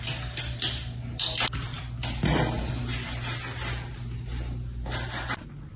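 A few light clicks and knocks of toiletries being handled, the loudest a dull knock about two and a half seconds in. A low steady hum runs underneath and stops shortly before the end.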